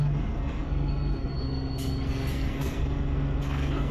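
Inside a moving Alexander Dennis Enviro 200 single-deck bus: the diesel engine's low hum over road rumble, with the note dropping away and coming back. There are light rattles about two seconds in and a louder rattle near the end.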